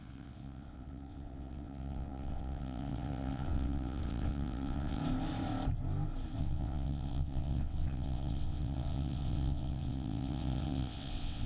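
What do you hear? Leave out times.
Chevrolet Silverado's 6.2-litre V8 working hard as the truck climbs a steep sand dune.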